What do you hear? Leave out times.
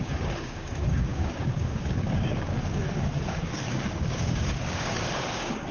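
Storm-force wind gusting hard across a phone's microphone during a squall, a heavy low buffeting that rises and falls with the gusts.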